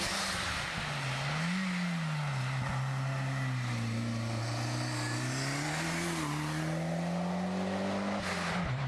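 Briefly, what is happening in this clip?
Racing car engines accelerating hard uphill, the pitch rising and dropping back at each upshift.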